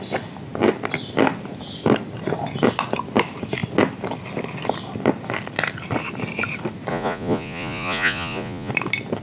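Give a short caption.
Close-up chewing and crunching as a thick creamy dessert with crunchy bits is eaten by spoon from a glass.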